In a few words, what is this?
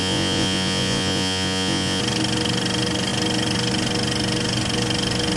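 film projector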